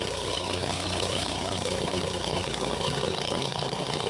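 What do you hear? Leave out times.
Boat engine running steadily under way.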